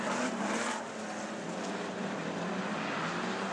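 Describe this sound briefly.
Several street stock race sedans running hard on a dirt oval. Their overlapping engines rise and fall in pitch as the drivers throttle on and off through the turns and the cars pass by.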